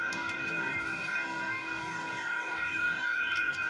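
Railroad grade-crossing warning bell ringing steadily while the crossing is activated with the gates down, signalling an approaching train.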